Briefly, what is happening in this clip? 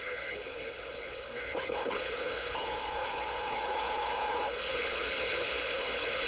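Weather radio receiver picking up an alert through heavy static: a few faint short data chirps and clicks.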